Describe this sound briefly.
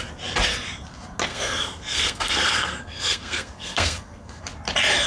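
A person breathing hard through a set of burpees, with repeated irregular taps and thumps as hands and feet land on an exercise mat.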